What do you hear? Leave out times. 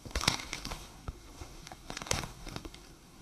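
Handling noise of a GoPro Hero4.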